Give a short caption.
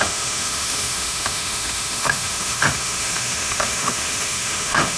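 Wire whisk clinking irregularly against a glass mixing bowl as it beats a biscuit-mix batter, over a steady sizzle from a frying pan on the stove.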